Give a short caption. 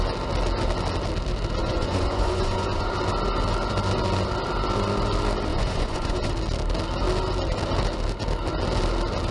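IMCA Hobby Stock race car's V8 engine heard from inside the cockpit, loud throughout, its pitch rising and falling again and again as the throttle opens and closes around the laps.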